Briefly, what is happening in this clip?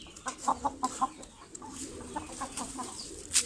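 Aseel game fowl clucking in short rapid runs while pecking at feed in a plastic bowl, with sharp taps from beaks striking the bowl.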